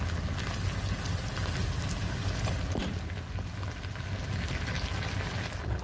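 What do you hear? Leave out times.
Food sizzling and frying in a black iron kadai over a wood fire, stirred with a metal ladle.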